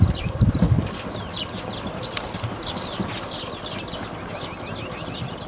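Many small birds chirping and twittering together, a rapid, overlapping stream of short, high, downward-sweeping notes.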